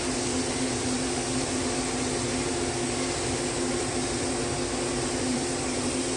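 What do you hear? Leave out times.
Steady hiss of a compressed-air spray gun laying down chemical metallization (mirror chrome) solution, over the hum of the paint booth's extraction fan.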